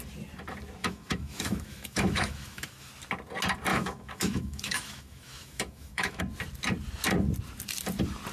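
Irregular metal clicks and clinks of a socket and wrench being worked on the front wheel hub's axle nut.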